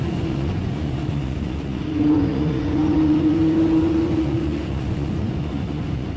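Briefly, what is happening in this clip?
Yamaha Fazer 600's inline-four engine pulling on the road, its pitch climbing steadily.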